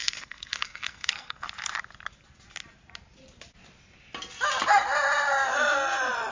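A rooster crowing once, a long call of about two seconds starting about four seconds in. It comes after a few short scratchy noises.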